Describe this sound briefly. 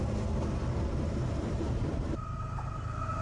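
Diesel freight locomotives running by: a CSX locomotive passes close with a steady engine rumble and the noise of the train.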